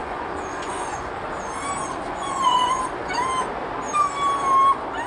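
German Shepherd puppy whining in short high whimpers. There is a cluster of them about one and a half to two and a half seconds in and a longer, louder one near the end.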